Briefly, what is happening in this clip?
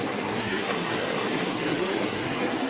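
Rotexmaster BX218 wood chipper running under its electric motor while chipping wood fed through its infeed rollers.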